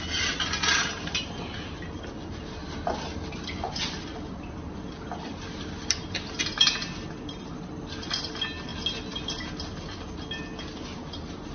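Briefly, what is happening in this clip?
Scattered clinks and scrapes of a perforated steel skimmer against steel plates and bowls while fried corn kernels are shifted about.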